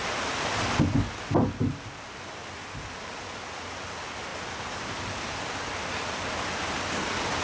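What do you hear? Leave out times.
Angle grinder sanding dried glue squeeze-out off a laminated wooden keel.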